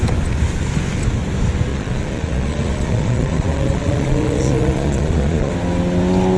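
Wind buffeting the microphone in a steady low rumble. From about two and a half seconds in, a mechanical whine slowly rises in pitch and breaks off near the end.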